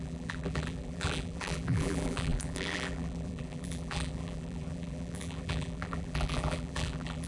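Computer keyboard keys being pressed: irregular clicks and taps in small clusters, with short quiet gaps between them.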